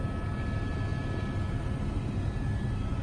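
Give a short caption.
Helicopter in flight heard from inside the cabin: a loud, steady low rumble from the rotor and engine, with a few thin, steady high tones above it.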